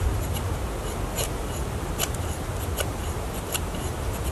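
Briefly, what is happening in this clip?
Survival Lilly APO-1 fixed-blade bushcraft knife shaving curls off a wooden stick to make a feather stick.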